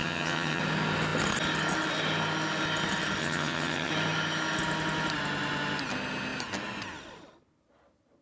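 Electric hand mixer running steadily, its wire beaters whipping egg whites in a glass bowl to stiff peaks. The motor winds down and stops about seven seconds in.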